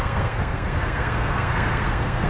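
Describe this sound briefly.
Honda Rebel 500's parallel-twin engine running at a steady cruise with a constant low hum, mixed with wind and road noise from riding.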